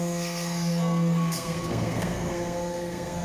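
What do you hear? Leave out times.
Hydraulic briquetting press for metal chips running.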